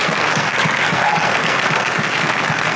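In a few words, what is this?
applause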